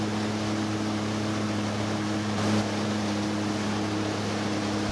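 Jet ski engine running at a steady pitch under way, with water rushing and spraying around the craft.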